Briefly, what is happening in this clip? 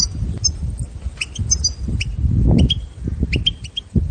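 European goldfinch twittering: rapid runs of short, high chirping notes in phrases broken by brief pauses. Underneath is an uneven low rumble that swells a few times.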